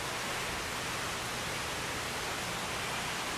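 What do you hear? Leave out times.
Steady rushing noise with a faint low hum underneath, even and unbroken throughout; no calls from the storks.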